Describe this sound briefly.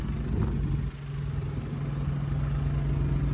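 Westinghouse iGen4500 inverter generator running steadily as an APU. Its engine speed steps up and down a few times, changing the pitch of its hum.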